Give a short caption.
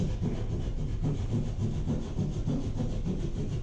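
Hand drywall jab saw cutting through gypsum drywall, a steady rasping of the blade working back and forth through the board.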